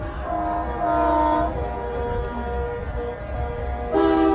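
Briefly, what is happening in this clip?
Semi-truck air horns sounding several long blasts of overlapping notes.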